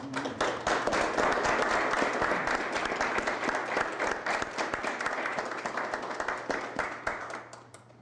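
A crowd applauding: many hands clapping for about eight seconds, then dying away.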